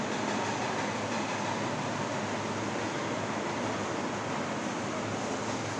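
Steady room noise: an even hiss with a faint low hum, with no distinct events.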